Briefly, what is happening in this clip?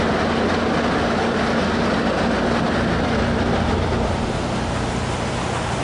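Rushing, churning water pouring through a concrete holding channel packed with Chinook salmon, with a steady low hum underneath.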